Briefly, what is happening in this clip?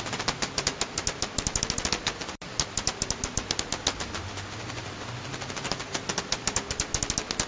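Echolocation calls of an Alashanian pipistrelle (Hypsugo alaschanicus), heard as rapid trains of dry clicks.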